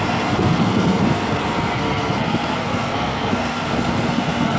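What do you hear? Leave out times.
International DT530 8.7-litre inline-six turbo diesel of a bucket truck idling with a steady hum and whine. Louder low rumbles come and go.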